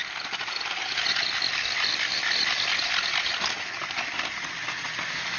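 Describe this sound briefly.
Battery-powered toy train running on plastic track.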